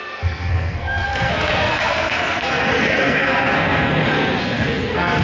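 A basketball bouncing on a gym's hardwood floor, with voices echoing in the hall; a sharper thud comes near the end.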